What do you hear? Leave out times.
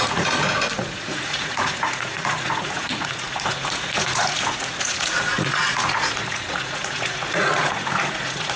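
A wooden stirring stick working a thick stinging-nettle (sisnu) mixture in an aluminium pot, with continual scraping and small knocks against the pot's sides and bottom over a steady low hum.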